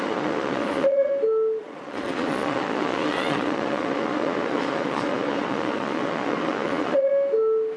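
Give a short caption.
R160 subway car humming steadily.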